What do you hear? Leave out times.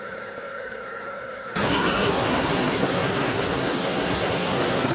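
Steady rushing hiss of ocean surf with no single wave breaks standing out.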